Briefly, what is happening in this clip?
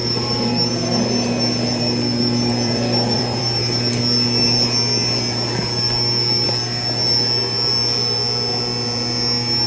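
Room tone: a steady low hum with a thin, high-pitched whine held above it, and faint scattered background sounds.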